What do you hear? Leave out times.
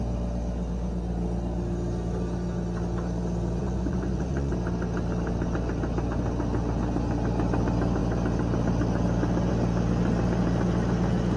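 Yanmar SV40 mini excavator's diesel engine running steadily.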